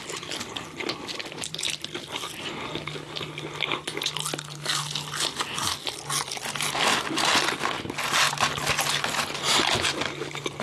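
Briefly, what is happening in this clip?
Close-miked chewing and crunching of McDonald's french fries and chicken nuggets.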